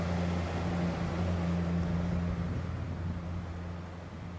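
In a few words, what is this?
car engine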